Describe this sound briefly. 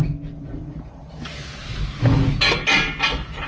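Steel hitch attachment clanking and knocking as it is fitted onto skid steer fork tines.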